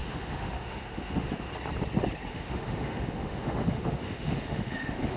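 Passenger coaches rolling past on the rails: a low rumble of wheels on track with uneven knocks.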